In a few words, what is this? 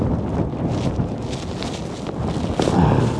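wind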